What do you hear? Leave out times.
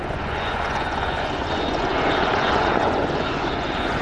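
Military helicopter's rotor and turbine engines running.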